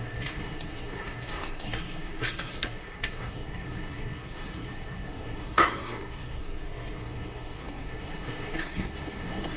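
Scattered clinks and knocks of utensils against a metal pressure cooker as toor dal is added, with one louder knock about five and a half seconds in, over a low steady hum.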